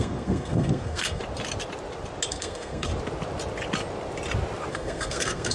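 Small twigs crackling and popping as they burn in a metal twig stove, in irregular sharp ticks, over low wind rumble on the microphone.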